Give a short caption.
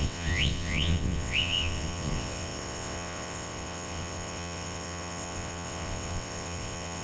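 A handler's shepherd whistle commands to a working border collie.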